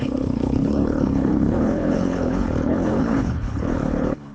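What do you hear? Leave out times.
Dirt bike engine running at low revs in a high gear, lugging slowly up a slick muddy trail.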